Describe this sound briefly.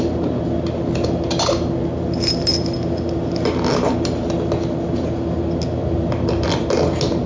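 Light metal clinks and ticks as steel bolts are picked up and threaded by hand into a brass pressure washer pump manifold: a dozen or so small, irregular taps over a faint steady hum.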